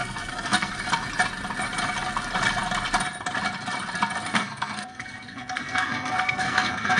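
Restored 1922 Dazey butter churn being hand-cranked: its metal gears whir and click steadily as the wooden paddle spins in the empty glass jar.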